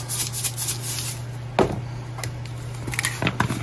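Seasoning containers handled over a plastic colander of cut calamari: light scattered ticks and rattles, and one sharp click about one and a half seconds in, with a few small clicks later on. A low steady hum runs underneath.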